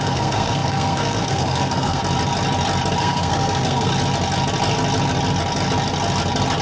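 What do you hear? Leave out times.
Cammed OBS Chevrolet pickup engine idling steadily just after a cold start, running through long-tube headers and 2½-inch dual exhaust with an X-pipe.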